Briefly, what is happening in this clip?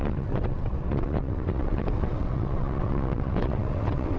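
Porsche 718 Cayman's 2.0-litre turbocharged flat-four driven hard on track, heard from inside the cabin over heavy road and wind rumble.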